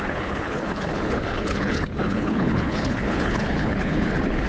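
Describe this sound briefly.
Continuous riding noise of an e-bike on a downhill run: wind buffeting the microphone over a steady rumble.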